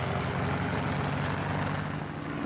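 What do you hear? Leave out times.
Piston propeller aircraft engines droning on an old film soundtrack played over a loudspeaker.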